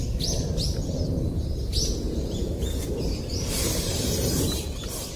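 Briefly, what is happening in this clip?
Small birds chirping: many quick, high chirps through the first two-thirds, over a low, steady rumble.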